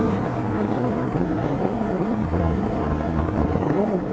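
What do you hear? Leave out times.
Parrot Disco fixed-wing drone's electric motor and pusher propeller buzzing in cruise flight.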